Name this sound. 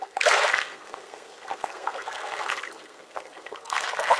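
waves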